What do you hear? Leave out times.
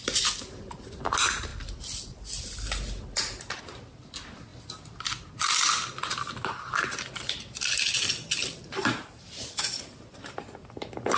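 Soft, sticky slime being pressed and set down by hand in a glass tray, giving runs of small wet clicks and crackles in irregular bursts.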